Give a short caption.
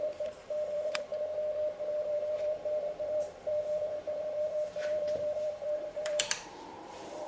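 Morse code tone keyed on and off from the AEG Telefunken E800/2 shortwave receiver in CW mode through its narrow filter.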